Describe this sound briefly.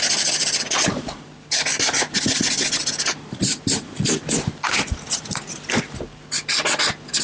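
Felt-tip marker scribbling on a flip-chart pad, faint: several short spells of quick back-and-forth strokes as small squares are coloured in and figures crossed out, with single strokes and taps between them.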